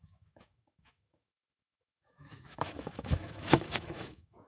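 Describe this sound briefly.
Rustling and scraping handling noise on a phone's microphone, in irregular bursts with a few sharp clicks and stretches of dead silence between them.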